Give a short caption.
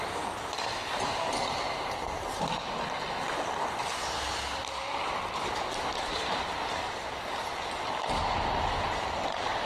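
Ice hockey play on an indoor rink: skate blades scraping and carving the ice under a steady arena din.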